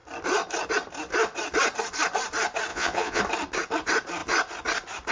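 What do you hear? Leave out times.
Butcher's bow-frame hand saw cutting through lamb loin bone with quick, even back-and-forth rasping strokes.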